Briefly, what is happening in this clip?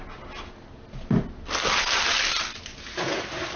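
Empty foil trading-card pack wrappers being crumpled and cleared off the table.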